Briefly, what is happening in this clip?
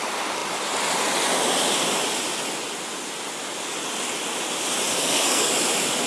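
Ocean surf.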